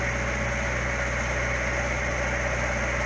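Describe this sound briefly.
Tractor engine running steadily, driving the hydraulics of a grab crane loading manure.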